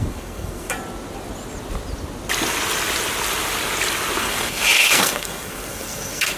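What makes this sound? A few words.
deep frying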